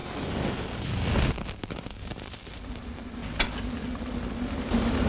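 Steam locomotive hissing steam, with a sharp clank at the start and another about three and a half seconds in; a low steady hum joins about three seconds in.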